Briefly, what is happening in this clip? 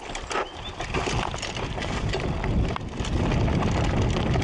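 Mountain bike riding down a rough dirt singletrack: tyres crunching over dirt and loose stones, with sharp clicks and clatters from the bike jolting over bumps.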